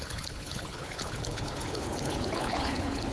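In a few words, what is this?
fishing reel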